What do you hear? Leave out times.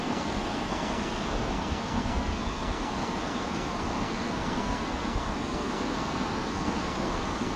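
A steady rush of river water spilling over a concrete weir.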